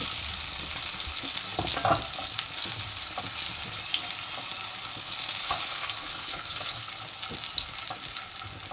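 Hot oil sizzling in a nonstick wok as fried spiny gourd (kakrol) slices are lifted out with a silicone spatula, with a few soft knocks of the spatula against the pan. The sizzle slowly eases.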